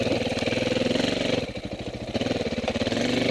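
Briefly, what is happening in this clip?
KTM 450 four-stroke dirt bike engine being ridden off-road.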